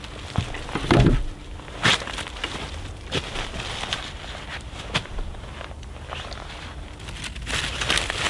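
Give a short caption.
Footsteps crunching on frozen, lightly snow-dusted leaf litter.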